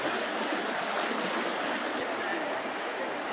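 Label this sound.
river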